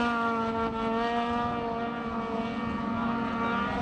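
Snowmobile engine running at a steady, held pitch as the sled skims across open water (water skipping), spray hissing under it.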